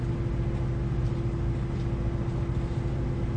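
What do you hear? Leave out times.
Liebherr 914 Compact wheeled excavator running steadily at working speed, with a few short, harsher bursts of work noise over the engine.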